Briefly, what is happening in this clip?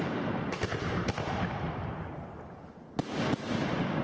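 Aerial firework shells bursting overhead.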